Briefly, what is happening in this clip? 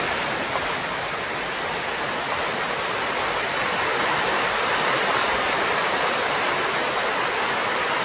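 A mountain river in flood, its fast water rushing over a submerged low concrete bridge in a steady, unbroken rush. The river is swollen with runoff from a night of heavy rain upstream.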